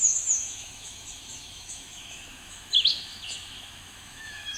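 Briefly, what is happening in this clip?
Songbirds singing.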